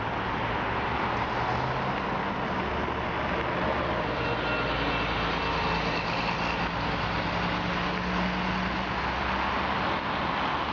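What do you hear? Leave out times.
Road traffic: cars and a city bus driving past close by, a steady mix of engine hum and tyre noise.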